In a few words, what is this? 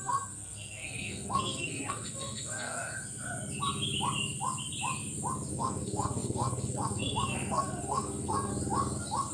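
frog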